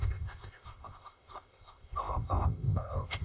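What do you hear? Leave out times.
Chukar partridge calling: a few spaced clucking notes.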